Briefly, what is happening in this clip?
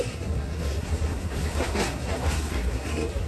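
Freight train's covered hopper cars rolling past.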